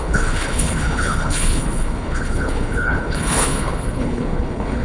Linkou Chang Gung Memorial Hospital, Guishan Dist. - in the Hospital
in the Hospital
Sony PCM D50+ Soundman OKM II